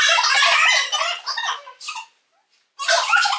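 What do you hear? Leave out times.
Girls' voices laughing and exclaiming in loud outbursts, with pauses between, while one stuffs marshmallows into her mouth.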